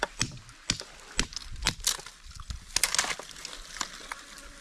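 A hand-held stone striking a seashell on a rock to crack it open: sharp knocks about every half second, then a quick cluster of cracks about three seconds in.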